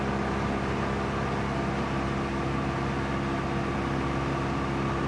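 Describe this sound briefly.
Engine running at a constant speed: a steady drone with several held tones and no change in pitch or loudness.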